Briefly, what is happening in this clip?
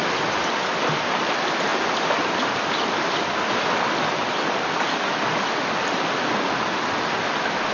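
Mountain stream rushing steadily over riffles.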